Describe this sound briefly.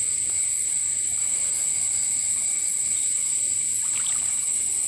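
Night insects, crickets among them, keeping up a steady high-pitched chorus, with a faster pulsing trill above it, over a faint sound of running stream water.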